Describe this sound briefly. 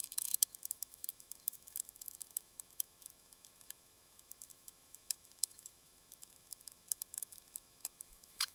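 Small plastic clicks, taps and crinkles from hands working on a laptop's underside: the bottom cover being pried off and clipped back on, and a RAM module being unpacked from its plastic packaging and fitted.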